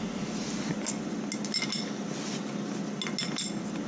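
Sharp metal clinks of a 17 mm combination wrench against a threaded port fitting on an oil catch can as the fitting is tightened, in a few short clusters.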